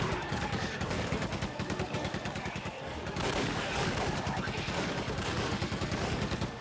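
Rapid gunfire from handguns, shots fired so close together that they run into one continuous volley.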